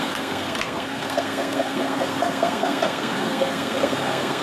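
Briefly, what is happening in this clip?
Cleaver and knife knocking on a wooden chopping block as a fish is cut and cleaned.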